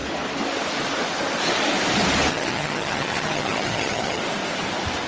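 Gentle Mediterranean waves breaking and washing up a sandy beach. The surf swells to its loudest about halfway through, then eases off.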